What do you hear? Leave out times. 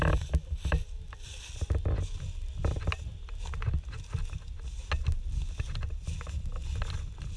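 Footsteps crunching through dry fallen leaves: irregular crackles and rustles over a low steady rumble.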